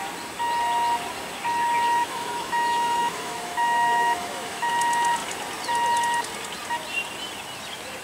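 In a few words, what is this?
horn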